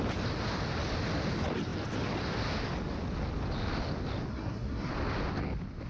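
Wind rushing over the camera microphone of a fast-moving skier, mixed with skis scraping across groomed snow, loud and rising and falling in surges through the turns; it eases somewhat near the end.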